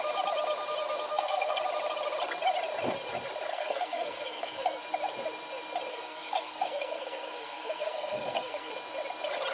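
A 3D printer at work: its stepper motors chirp and squeak in many quick, short tones that rise and fall in pitch as the print head moves back and forth laying down the first layers, over a steady hum. A soft low thump comes about three seconds in and again near the end.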